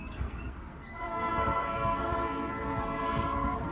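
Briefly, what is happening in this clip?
Locomotive air horn of the GP9U sounding one long, steady blast.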